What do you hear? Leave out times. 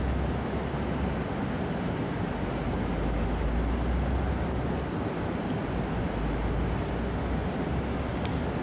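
Water pouring over a concrete dam spillway and churning in the pool below: a steady, even rush.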